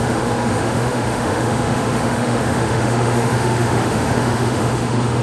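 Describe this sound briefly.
OceanAire 20AC2412 two-ton portable spot cooler running.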